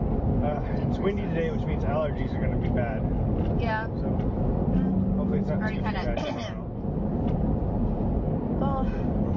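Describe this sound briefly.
Steady low rumble of a moving vehicle, with indistinct voices over it.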